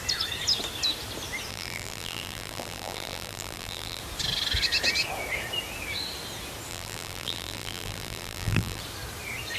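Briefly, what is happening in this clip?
Wild birds singing in a chorus of chirps and trills.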